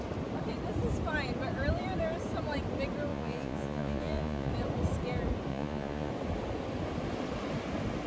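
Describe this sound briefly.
Ocean surf breaking and washing up onto a sandy beach, a steady rushing noise throughout.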